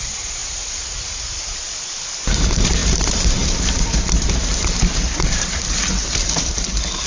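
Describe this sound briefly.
A steady hiss of rain.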